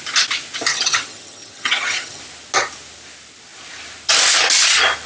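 Coloured pencil scratching on drawing paper in a run of short strokes, with a sharp click about two and a half seconds in. The longest and loudest stroke comes about four seconds in.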